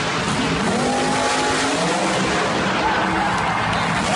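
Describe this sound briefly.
Monster truck engine running at high revs, its pitch rising and falling several times over a loud, even rush of noise.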